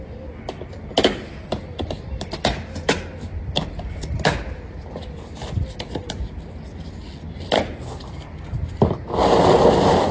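Scattered sharp clicks and knocks of objects being handled, then a rustle lasting about a second near the end.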